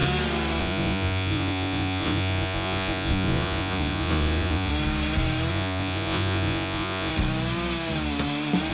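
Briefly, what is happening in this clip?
Two-stroke gas chainsaw running at high revs and cutting through logs, its pitch dipping each time the chain bites and the engine bogs under load.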